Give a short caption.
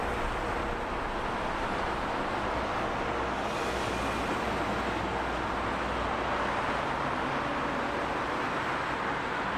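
Steady motorway traffic noise: a continuous rush of cars and trucks passing at speed.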